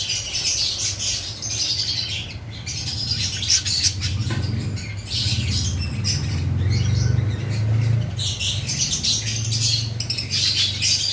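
A flock of small aviary birds chirping and chattering without a break, a dense high-pitched twittering of many overlapping calls.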